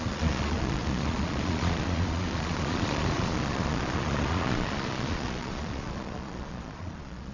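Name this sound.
ocean waves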